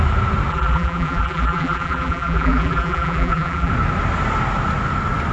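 Chorus of periodical cicadas: many males calling at once, making a steady, unbroken high drone, with a low rumble underneath.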